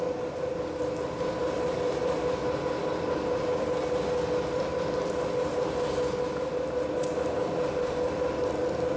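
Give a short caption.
Laboratory two-roll rubber mill running with a steady hum, its rolls working a sheet of black rubber compound during compounding.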